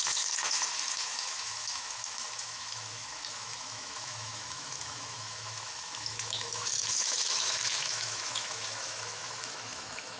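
Battered tapioca strips deep-frying in hot oil in a kadai: a loud sizzling hiss starts suddenly as the batter hits the oil and slowly dies down, then swells again in a second loud surge about six and a half seconds in before fading.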